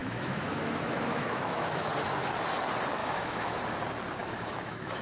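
A four-wheel drive pulling up on a dusty dirt driveway: a rushing noise of tyres and engine that swells a couple of seconds in and then eases off.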